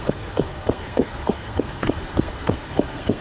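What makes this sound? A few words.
ticking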